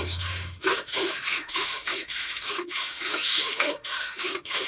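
Hand-milking: squirts of milk from a cow's teats hissing into a steel bucket in a quick even rhythm, about three a second, as the teats are test-milked to show they give a clean stream.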